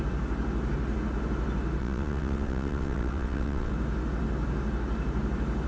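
A steady low droning hum with a faint even rumble, unchanged throughout.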